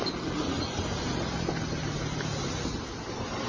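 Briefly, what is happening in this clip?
Bus engine running under load with road and tyre noise. The engine note rises and falls.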